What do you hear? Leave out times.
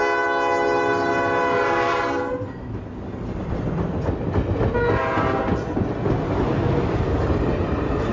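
Diesel locomotive horn on an ex-Seaboard Alco C420 sounding a series of blasts, mostly long. The last four run long, long, short, long: the grade-crossing signal. Between blasts the locomotive's engine rumbles and the wheels click over the rail joints.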